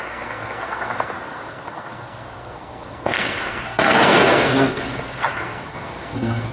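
Small-arms gunfire: a few single shots starting about three seconds in, each dying away in a long echo, the loudest about four seconds in.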